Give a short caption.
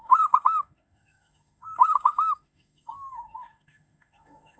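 Zebra dove cooing.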